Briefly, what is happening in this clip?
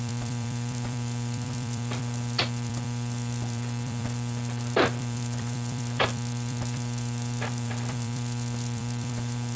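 Steady electrical hum throughout.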